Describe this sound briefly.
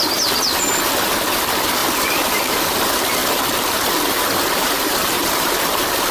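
Steady rushing of running water, like a stream, with birds chirping and trilling in short high calls at intervals.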